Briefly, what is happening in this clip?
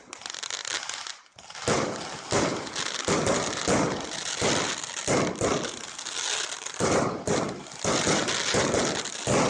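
Aerial fireworks going off close by: loud bangs and crackling bursts.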